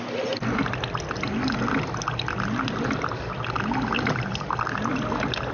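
Keurig 2.0 coffee maker brewing, with coffee pouring and trickling into a mug. The machine pulses in an even rhythm throughout, and the flow gets louder about half a second in.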